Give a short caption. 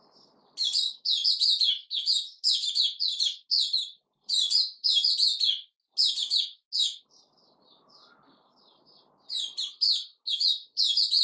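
A caged bulbul singing in bursts of quick, bright, repeated notes, several to a phrase, with short pauses between phrase groups. A faint low background hum fills the gaps.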